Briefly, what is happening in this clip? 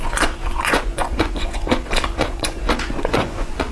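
Close-miked biting and chewing of a chocolate-coated ice cream bar, the shell crunching and crackling in many sharp snaps. A faint steady hum runs underneath.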